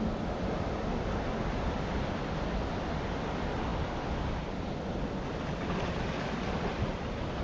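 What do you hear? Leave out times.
Surf breaking and washing up the beach, with wind buffeting the microphone in a heavy low rumble.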